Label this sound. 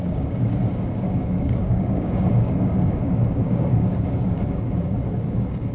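wind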